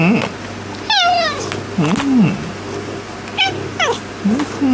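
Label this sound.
cat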